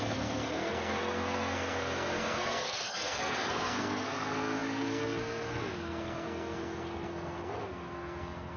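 Two no-prep drag race cars launching off the line at full throttle and running hard down the strip. The engine note comes in suddenly and loud, climbs, and drops in pitch twice, around five and a half and seven and a half seconds in, easing off somewhat toward the end.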